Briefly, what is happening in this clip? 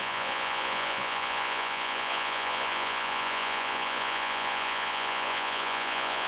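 Diesel engines of a queue of DAF XF truck tractor units idling together in a steady drone.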